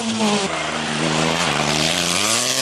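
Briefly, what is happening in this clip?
Rally cars passing one after another at speed, each engine's pitch climbing through the gears and dropping back at every upshift.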